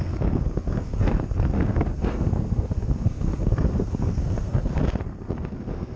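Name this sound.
wind noise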